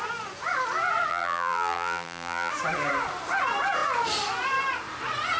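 Newborn Barbado da Terceira puppy crying while held and handled: a near-continuous string of high, wavering squealing cries with a couple of short breaks.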